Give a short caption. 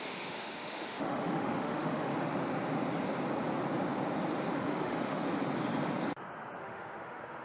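Fast-flowing river rapids rushing steadily over rocks.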